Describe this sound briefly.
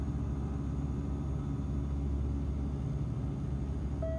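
Cabin drone of a Dash 8-300 turboprop in cruise: a loud, steady low hum from the Pratt & Whitney Canada PW123 engines and propellers, with a rushing noise over it.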